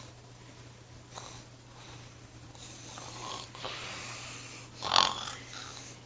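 A girl's pretend snoring: a string of breathy, rasping snores about a second apart, with a louder snort about five seconds in.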